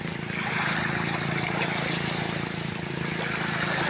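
A small engine running steadily under a rushing hiss of water and wind that swells and eases twice.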